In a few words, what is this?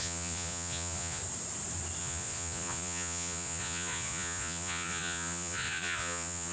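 birds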